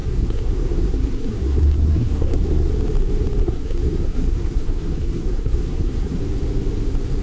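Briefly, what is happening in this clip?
Car engine and road rumble heard from inside a moving taxi cab, steady, with the engine note shifting now and then.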